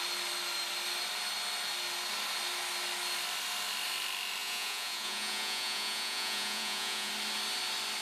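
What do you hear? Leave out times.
Work Sharp Ken Onion belt sharpener running steadily, its abrasive belt grinding against a steel machete blade with a continuous whirring hiss.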